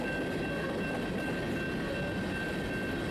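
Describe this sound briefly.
Union Pacific GE diesel locomotives pass with their engines running.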